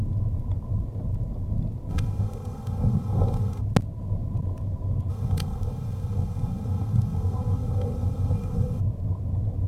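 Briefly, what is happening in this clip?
Car cabin road noise: a steady low rumble from a car driving along.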